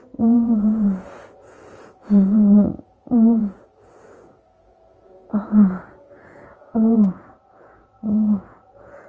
Sound effects > Other
Girl soft moaning
Girl, moaning, mastrabate